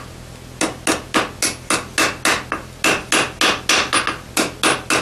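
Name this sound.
hammer on anvil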